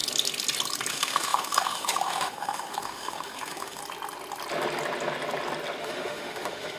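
Keurig single-cup coffee brewer brewing, pouring a stream of hot coffee into a mug with a steady splashing rush like a running tap. About two-thirds of the way through the sound grows fuller and deeper.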